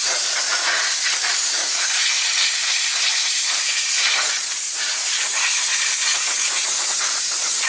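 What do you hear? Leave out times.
Compressed-air blow gun blasting air into a gummed tape dispenser's solenoid area to clear out tape dust.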